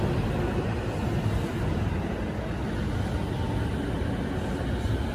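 E233-series electric commuter train moving past the platform, with steady noise from its wheels on the rails.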